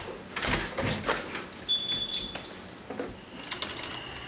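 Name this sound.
door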